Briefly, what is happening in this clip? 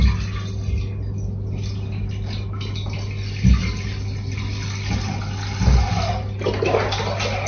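Milk being poured into a saucepan.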